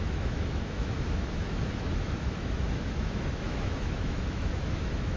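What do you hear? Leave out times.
Huka Falls: the Waikato River pouring out of its narrow volcanic-rock ravine over the falls into the churning pool below, a steady, loud roar of rushing water that does not change.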